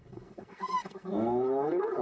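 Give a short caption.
A large hoofed animal bellowing in distress while hyenas feed on it.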